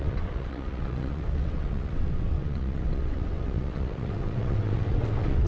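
A vehicle driving on a dirt road, heard from a camera mounted outside on its body. The engine hums steadily under the rumble of tyres on dirt, and wind buffets the microphone. The engine note shifts slightly a little past three and a half seconds in.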